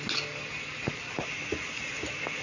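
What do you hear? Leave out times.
About half a dozen irregular light clicks and taps from a metal spoon as diced vegetable filling is spooned onto a thin wrapper on a wooden chopping board.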